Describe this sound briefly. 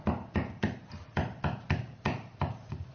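A fork jabbing repeatedly through raw boerewors into a wooden cutting board.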